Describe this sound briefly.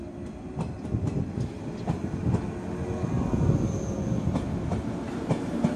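JR West 103 series electric train accelerating away from a station: its traction motors whine, rising in pitch as it gathers speed, while the wheels clack over rail joints.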